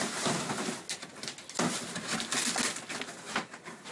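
Old painted canvas skin being pulled off a wooden canoe hull, rustling and crackling with several sharp snaps as it tears free of the hull.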